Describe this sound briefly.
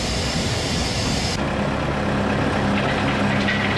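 Diesel engine of a Case backhoe loader running while its bucket loads coal into a steam locomotive's tender.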